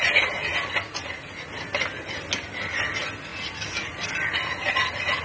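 A metal whisk stirring a thin gram-flour mixture in a steel pot, with faint swishing and scattered light clinks against the pot. The mixture is being stirred fast to keep the flour from forming lumps.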